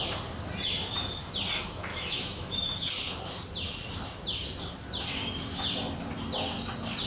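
A bird calling over and over, a short high note sliding downward each time, about twice a second, against faint background noise. A brief scratchy noise about two and a half seconds in.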